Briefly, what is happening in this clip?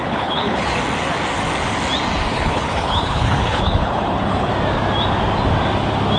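Steady road traffic rumble from unseen vehicles.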